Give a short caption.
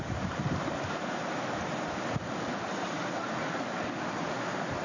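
Shallow rocky river rushing over stones in a steady rush of water.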